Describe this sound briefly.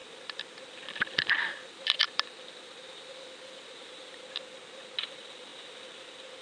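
Underwater sound picked up by a GoFish Cam camera lowered on a fishing line in deep water: a steady hum with a faint steady tone.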